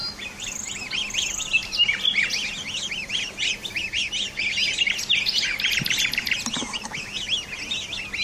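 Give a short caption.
Several domestic goose goslings peeping: a dense, continuous run of high, quick chirps.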